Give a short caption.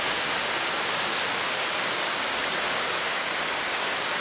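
Waterfall heard close up: water pouring over a layered rock cliff and splashing onto rocks and into a shallow pool, a steady, unchanging rush.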